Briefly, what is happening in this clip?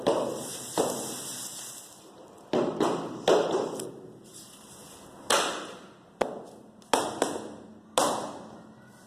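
Rubber mallet knocking on a wooden tapping block to drive floorboards together on foam underlay: about a dozen sharp knocks at uneven intervals, each with a short ringing tail.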